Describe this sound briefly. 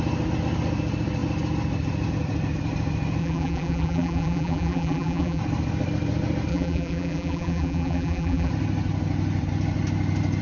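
Drag race car's engine running at a steady, even pace as the car is driven slowly, heard from inside the stripped cabin.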